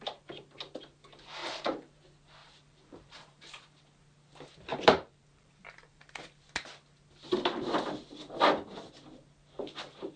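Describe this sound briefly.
Woodworking clamps being set and tightened on a plywood plank against a boat's hull mold: irregular clicks, knocks and scuffing as the clamps and plank are handled.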